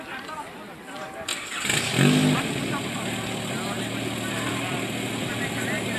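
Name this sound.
fire pump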